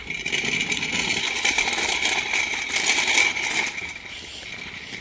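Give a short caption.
Kick scooter's small wheels rolling on asphalt with a steady hum and light rattle.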